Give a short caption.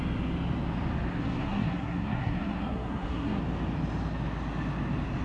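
HST (Class 43 power car) diesel engine running steadily as the train passes at speed, with the clatter of its wheels on the rails.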